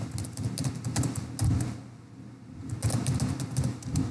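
Typing on a computer keyboard: quick runs of key clicks, a pause of about a second around two seconds in, then the typing picks up again.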